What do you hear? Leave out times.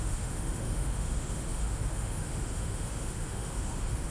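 Steady background noise from an open microphone: an even hiss with a low hum, and nothing else happening.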